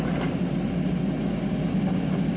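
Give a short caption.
JCB 3DX backhoe loader's diesel engine running steadily while the backhoe bucket works rock slabs, with a few sharp knocks of steel bucket on stone.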